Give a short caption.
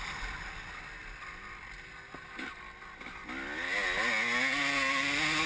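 Honda CR250 two-stroke motocross bike's engine being ridden hard on a dirt track, its pitch rising and falling through the revs, heard from a helmet camera.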